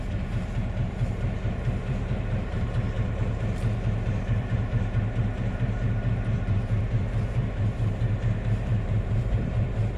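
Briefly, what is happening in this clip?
EMD E8 diesel locomotive idling at a standstill: its twin 567-series diesel engines give a steady low throb with an even pulsing beat.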